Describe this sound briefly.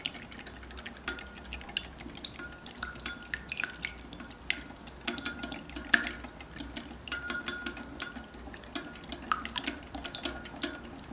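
Silicone-coated whisk beating a raw egg in a glass bowl.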